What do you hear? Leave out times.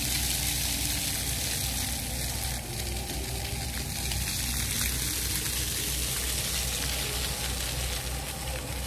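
Fountain water jets splashing onto paving: a steady, even hiss of falling spray.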